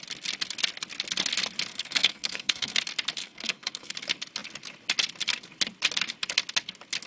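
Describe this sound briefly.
Hailstorm: hailstones clattering against a window and its outer ledge in a dense, rapid run of clicks over a hiss of falling hail.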